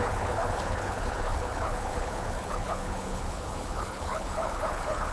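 Steady background hiss and low rumble with a faint hum, and a few faint short chirps about halfway through.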